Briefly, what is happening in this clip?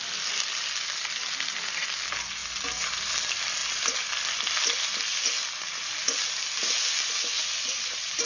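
Sliced onions sizzling as they fry in hot mustard oil in a wok. They are stirred with a spatula that clicks and scrapes against the pan now and then.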